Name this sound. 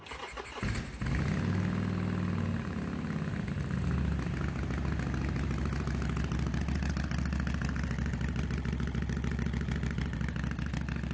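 motorcycle engine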